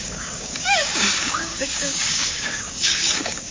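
Rubber balloons being blown up by mouth: repeated breathy puffs of air, the strongest near the end, with a short squeaky glide about half a second in.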